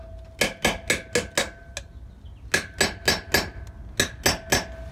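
Hammer tapping a drift to drive a new grease seal into a 1971 VW Beetle front brake drum's hub: sharp metal strikes in short runs of three to five, about four a second, with a ringing tone hanging on after each run.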